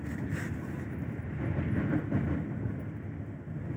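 Train crossing a bridge, heard from inside a carriage: a steady low rumble of wheels and carriage that swells a little about halfway through.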